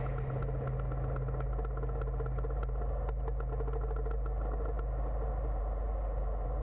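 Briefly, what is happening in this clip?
Battle tank's engine running steadily, heard through a camera mounted on the tank's turret.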